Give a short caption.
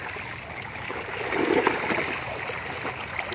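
A packed mass of catfish gulping and thrashing at the water's surface: continuous splashing and gurgling, with a few louder sloshes now and then.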